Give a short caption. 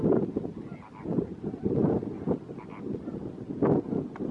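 A flock of greater flamingos calling.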